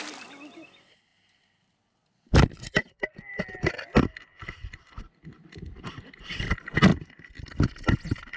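Muffled underwater knocks and thumps heard through a submerged camera. A short rush of water noise stops about half a second in, and after a brief silence come irregular sharp knocks, some loud, over a faint steady high tone.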